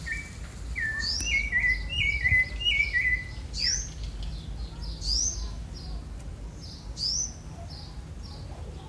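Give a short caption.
Rufous-bellied thrush (sabiá-laranjeira) singing two bouts of quick warbled phrases.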